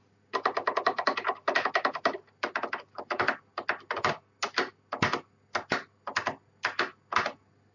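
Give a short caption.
Typing on a Honeywell Micro Switch 86SD23 keyboard with Hall effect key switches.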